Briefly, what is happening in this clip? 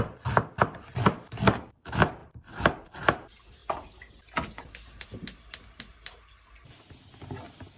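Chef's knife chopping an onion on a cutting board: scattered sharp knife strikes against the board.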